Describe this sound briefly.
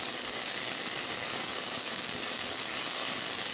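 Gasless flux-cored wire-feed welding arc from a 110-volt welder on DC electrode-negative.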